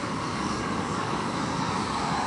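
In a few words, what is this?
heat gun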